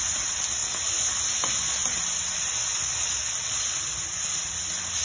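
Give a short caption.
Onions, garlic, ginger and tomatoes sizzling steadily in hot oil in a wok, stirred and scraped around with a spatula, with a few light ticks of the spatula against the pan.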